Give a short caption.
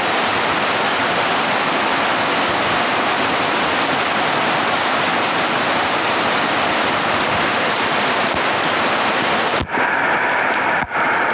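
Heavy rain falling steadily, an even hiss with no pattern.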